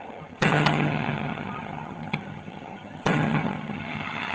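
Aerial fireworks shells bursting: a sharp bang about half a second in with a second close behind it, a faint pop near the middle, and another bang a little past three seconds, each trailing off in an echoing rumble.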